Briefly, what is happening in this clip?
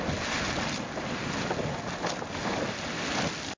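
Super Frying Pan Geyser, a fountain-type geyser, erupting: a continuous hissing splash of boiling water bursting from its vent.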